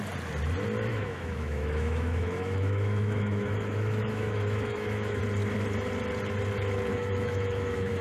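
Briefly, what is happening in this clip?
Small outboard boat motor running steadily while under way.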